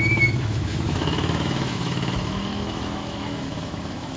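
A small motorcycle engine passing close by, loudest at the start and fading away over the next few seconds as it drops slightly in pitch.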